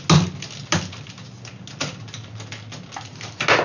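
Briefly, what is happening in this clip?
Metal clicks and clinks from a socket, extension and half-inch breaker bar as a tight oil pressure sensor is broken loose from the rear of an LS engine block.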